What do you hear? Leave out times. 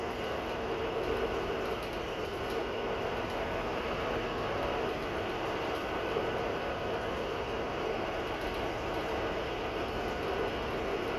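Cabin sound of a 2021 Gillig Low Floor transit bus running: a steady drone from its Cummins L9 diesel and Voith D864.6 automatic transmission, with a steady whine held at one pitch over the rumble.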